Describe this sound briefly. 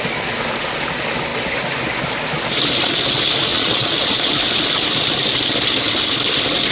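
Steady rush of flowing water, as of a stream.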